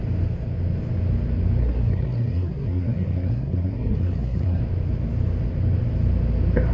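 A straight razor scrapes through stubble on the chin in short, faint strokes over a steady low rumble of background hum.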